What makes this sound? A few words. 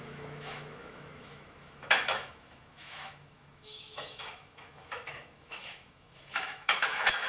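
tyre changer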